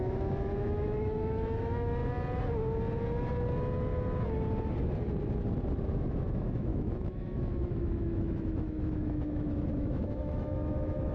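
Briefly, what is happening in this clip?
Sport motorcycle engine heard from its own onboard camera at track speed.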